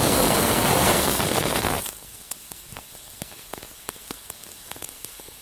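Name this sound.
flame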